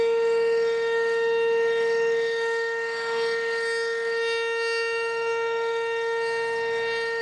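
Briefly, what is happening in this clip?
Sentry 10V2T two-tone outdoor warning siren sounding a steady alert during a test, holding one unchanging loud chord with no rise or fall.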